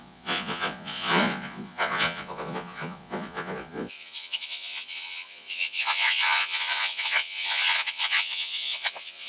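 Plastic dash trim pieces being handled in the truck cab: scattered small clicks and knocks. About halfway in, this changes abruptly to a dense, high-pitched crackling rustle with sharp clicks, and a short squeak comes near the end.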